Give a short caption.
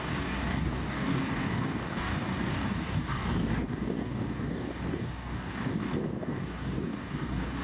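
Diesel engines of a Hyundai 170W-7A wheeled excavator and a Mercedes-Benz tipper truck running steadily while the excavator loads soil into the truck.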